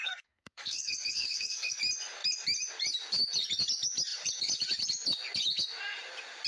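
A group of blue-and-yellow macaws calling: a dense, overlapping run of short, high squawks and chirps with sharp clicks, stopping about a second before the end. Helmeted guineafowl calls are heard briefly at the very start.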